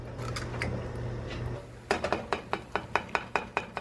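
Eggs in a non-stick skillet of bacon grease, then scrambled with a plastic spatula that knocks against the pan in quick strokes, about six a second, from about halfway through.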